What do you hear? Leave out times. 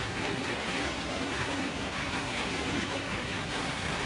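Freight train of hopper wagons passing, its steel wheels clattering over the rail joints in a steady run of rolling noise.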